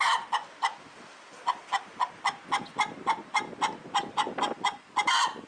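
Nagoya Cochin hen cackling loudly: a rapid run of short, sharp clucks, about three or four a second, with a longer drawn-out squawk just after the start and again near the end. It may be the usual cackle a hen gives after laying an egg.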